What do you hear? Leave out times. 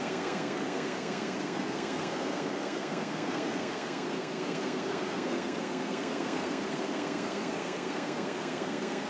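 Steady, loud rushing hum of a subway train standing in an underground station with its equipment running, unchanging throughout with no horn, brakes or movement.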